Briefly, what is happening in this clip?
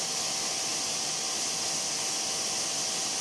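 Tongda TDW 350D extrusion blow moulding machine running: a steady hiss with a constant mid-pitched whine from its motors and hydraulics.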